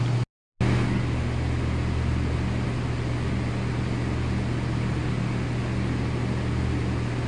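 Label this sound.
fan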